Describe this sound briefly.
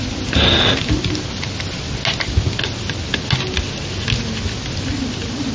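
Small precision screwdriver working the screw of a laptop's memory compartment cover: faint scattered clicks and a brief scrape.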